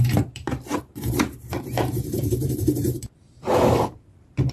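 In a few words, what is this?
wire brush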